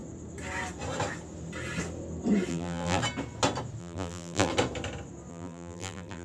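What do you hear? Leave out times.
Metal frying pans knocking and scraping on a gas stove as they are picked up, set down and tilted to swirl batter.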